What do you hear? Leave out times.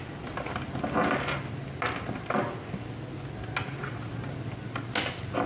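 Handling noise from a lavalier microphone's cable and small parts being sorted on a wooden tabletop.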